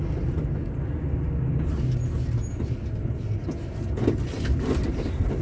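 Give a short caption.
Diesel truck running at road speed, heard from inside the cab: a steady low engine and road rumble.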